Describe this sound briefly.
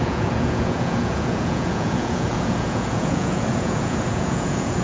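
Steady vehicle and traffic noise with no distinct events.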